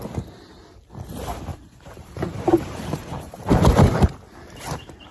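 Close handling noises: rustling and knocking from someone moving about right by the microphone, with a pair of loud thumps about four seconds in.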